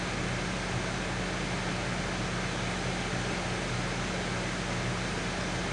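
MARC diesel commuter train standing with its locomotive idling: a steady low engine drone with an even hum over it.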